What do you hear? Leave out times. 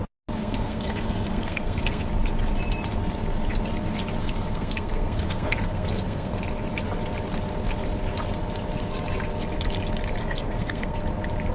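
Chicken leg quarter shallow-frying in hot oil in a pan, sizzling with a steady crackle of small spattering pops, over a steady low hum.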